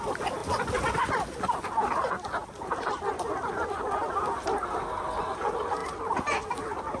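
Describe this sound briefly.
A large flock of chickens clucking continuously, with roosters crowing now and then.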